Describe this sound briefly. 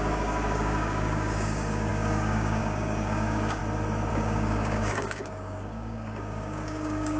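A John Deere loader's engine running steadily while its hydraulic grapple pushes into saplings and brush.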